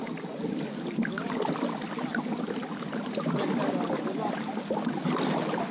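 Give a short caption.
Paddling on a river: irregular paddle strokes and water lapping against the hull of a small paddled boat.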